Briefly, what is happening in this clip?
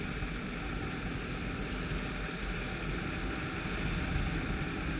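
Ski-Doo snowmobile with a 1200 4-TEC four-stroke engine running steadily at speed, with wind rushing over the helmet-mounted microphone. The level barely changes, apart from two brief louder moments.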